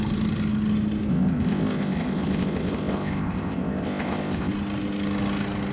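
Steady hum of the boat's motor running, with a constant wash of background noise.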